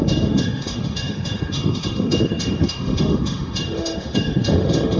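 WRRS mechanical crossing bell starting to ring just after the start, striking about five times a second as the crossing signals activate for an approaching train. Under it is a steady low rumble, and a locomotive horn sounds briefly about four seconds in and again near the end.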